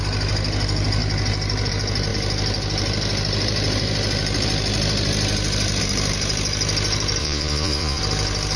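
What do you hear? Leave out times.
A 1964 David Brown tractor's engine running steadily under load, pulling a harrow across a paddock, with a faint squeal that comes and goes over it.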